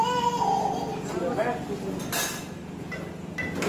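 Indistinct voices of a family talking in a small room, a child's high voice bending in pitch in the first second, with a short clatter like steel plates being handled about two and a half seconds in, over a steady low hum.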